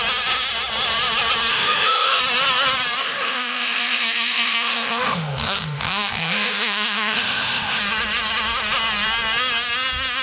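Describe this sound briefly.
Radio-controlled model speedboat's small motor whining at high revs out on the water, its pitch rising and falling as the boat runs and turns.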